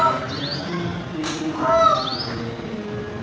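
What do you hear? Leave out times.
Indian peafowl calling.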